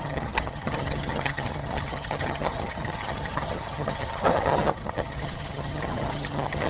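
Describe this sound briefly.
Mountain bike rolling along a dirt trail covered in dry leaves: steady tyre rumble and leaf crunch, with frequent small clicks and rattles from the bike.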